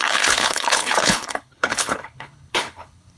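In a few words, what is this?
plastic packaging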